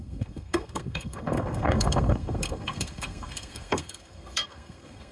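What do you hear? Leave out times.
Hand tools working a metal band clamp on a jet-ski engine: scattered metallic clicks and clinks.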